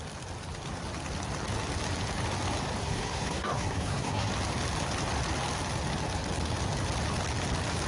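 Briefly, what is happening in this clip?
A large flock of racing pigeons taking off together from a transport trailer: a dense, rushing clatter of wingbeats, with a few sharp knocks.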